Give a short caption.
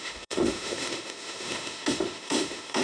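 Machete chopping and trimming bamboo stalks.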